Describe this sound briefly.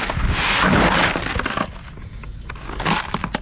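Dry cattle feed pouring from a bucket into a plastic trough.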